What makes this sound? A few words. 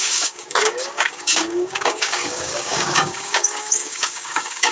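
angle grinder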